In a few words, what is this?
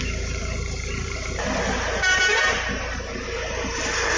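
vehicle horn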